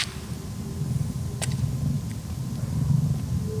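Wind rumbling on the microphone. A short sharp scuff sounds as a disc golf drive is thrown off a concrete tee pad, followed by a smaller click about a second and a half later.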